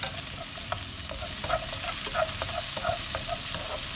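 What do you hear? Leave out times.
Diced onion and shallots sizzling in oil in a nonstick wok while they are fried until fragrant, stirred with wooden chopsticks that tap and scrape against the pan.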